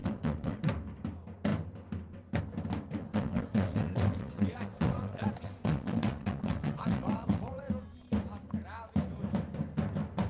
Sound effects > Human sounds and actions
traditional event in Czech
drums, czech